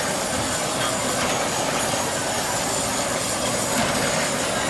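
Steady sizzling and crackling of an emperor crab shell and its sauce grilling over a charcoal fire.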